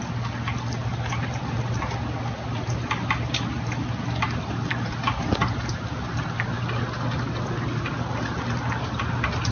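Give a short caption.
Rain falling and dripping: a steady wash with many small, irregular drop ticks over a faint, steady low hum.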